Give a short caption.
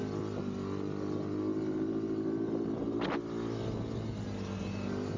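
Yamaha quad bike (ATV) engine running under throttle while being ridden.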